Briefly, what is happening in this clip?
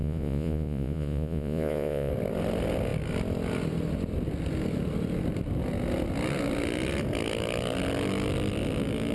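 Honda motocross bike's engine running hard under the rider, its pitch rising and falling over and over as the throttle opens and closes and the gears change.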